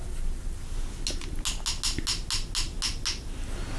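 Paintbrushes tapped against each other to flick green watercolour onto the paper as splatter: a quick, even run of about a dozen light clicks, about six a second, starting a little over a second in.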